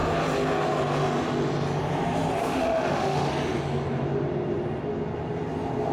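V8 engines of NASCAR stock cars running at a fairly steady pitch.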